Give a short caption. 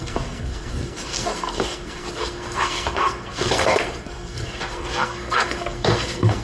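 American bully dogs panting as they move about, with scattered knocks.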